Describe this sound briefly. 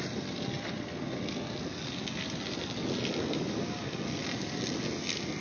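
Motorbike riding along a rough dirt track: a steady engine drone mixed with wind rumble on the phone's microphone.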